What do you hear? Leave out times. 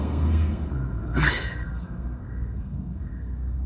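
Water trapped in a VW Crafter's sill, freed through a just-unblocked drain hole, trickling in a thin stream onto wet tarmac under a low steady rumble.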